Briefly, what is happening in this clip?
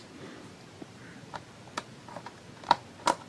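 A few faint, irregular clicks and ticks of a small screwdriver turning a screw out of a laptop's plastic bottom cover.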